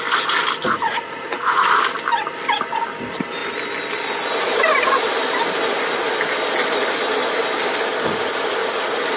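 Loose coins clinking as they are tipped into a QuickChange coin-counting machine, which then runs steadily from about three and a half seconds in while it sorts and counts them.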